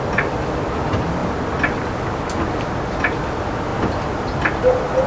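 Car jack being worked to raise the front of a car: a sharp click about every one and a half seconds, over a steady background hiss.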